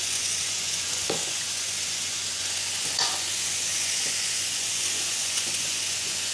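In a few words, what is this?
sizzling chicken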